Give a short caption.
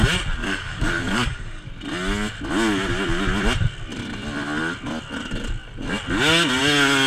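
Yamaha YZ125 two-stroke single-cylinder engine revving up and falling back over and over as the rider accelerates, shifts and brakes, with scattered knocks and rattles from the bike over rough ground.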